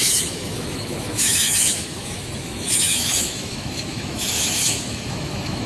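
Ampoule production line machinery running with a steady low noise, broken by short bursts of compressed-air hiss, about half a second each, repeating evenly about every one and a half seconds, five times.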